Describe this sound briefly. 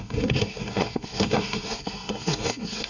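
Irregular rustling and small crackling clicks of shredded-paper packing and a clear plastic cup being handled, as a hand digs through the paper.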